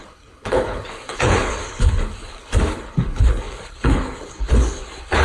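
Footsteps climbing a wooden staircase: a steady run of thuds on the treads, about three every two seconds, starting about half a second in.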